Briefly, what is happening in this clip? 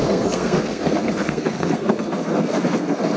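Footsteps crunching on thawing snow and grass while walking, with wind on the microphone.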